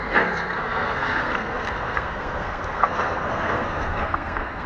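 Water sloshing and lapping around a stand-up paddleboard as it is paddled along, with a few soft paddle splashes.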